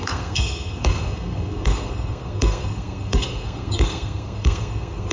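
A ball being struck or bounced repeatedly, about eight sharp impacts at an even pace of roughly one every three quarters of a second.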